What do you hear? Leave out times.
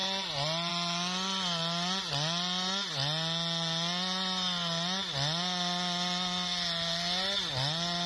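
Stihl chainsaw cutting through a felled teak log at full throttle.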